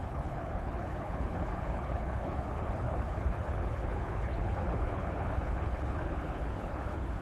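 Boeing 747-400 freighter's four jet engines running after landing, a steady, even rumble that swells slightly midway.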